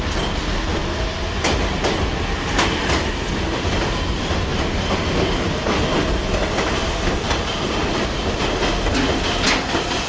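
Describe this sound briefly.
New York City subway F train running along the station platform.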